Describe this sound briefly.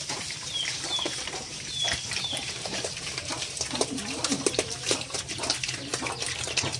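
Piglets eating from a plastic feed bowl.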